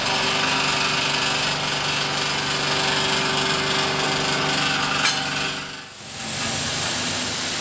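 A steady machine hum with a hiss over it, then a short dip about six seconds in. After that comes the even, steady hiss of a car-wash pressure-washer lance spraying water onto a car.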